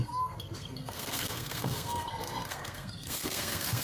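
Thin plastic bag rustling and crinkling as a whole plucked chicken is pulled out of it, loudest near the end.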